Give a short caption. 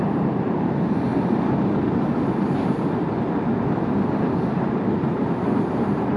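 Steady outdoor rumble and hiss at a port quay, even in loudness and with no distinct events.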